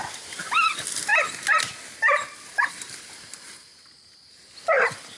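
Hunting dog barking in short, high yelps on an armadillo: a quick run of barks, a pause, then one loud bark near the end.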